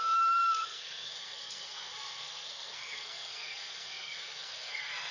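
Forest ambience: insects keep up a steady high-pitched drone and hiss. Near the start there is one clear whistled animal call, held on one pitch for just under a second, and a few soft short chirps come later.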